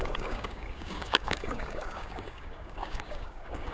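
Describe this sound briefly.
Stand-up paddleboard paddle strokes on calm water.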